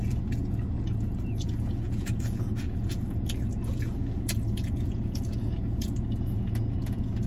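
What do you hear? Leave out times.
Steady low hum of a parked car idling with the air conditioning on, heard inside the closed cabin. Scattered small clicks and crunches come from eating crunchy fried chicken wings.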